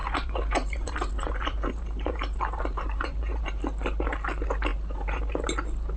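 A person chewing a mouthful of soft baked cauliflower-and-pasta casserole close to the microphone: quiet, irregular wet mouth clicks, several a second.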